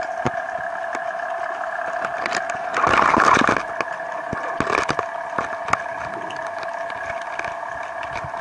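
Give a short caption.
Underwater recording: a steady hum of several fixed tones.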